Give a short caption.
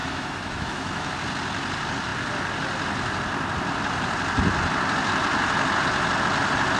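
Scania prime mover pulling a loaded low-loader trailer, its diesel engine running at low speed as it rolls slowly closer on gravel, getting steadily louder, with a couple of brief knocks.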